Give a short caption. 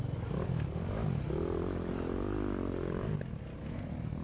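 Yamaha dirt bike engine revving up and down under the rider, its pitch rising and falling again and again with throttle and gear changes as it is ridden over trail.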